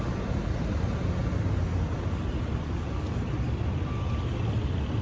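Steady low rumble of road traffic on a busy city street.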